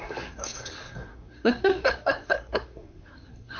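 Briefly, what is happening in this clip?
A large dog whimpering and whining in short bursts, with a cat hissing back.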